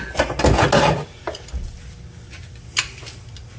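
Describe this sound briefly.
Socket ratchet and wrench working loose bolts on the underside of a car: irregular metallic clicks, clinks and clanks, with a few short, louder spells of tool noise.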